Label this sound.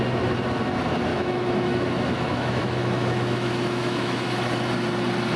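combine harvester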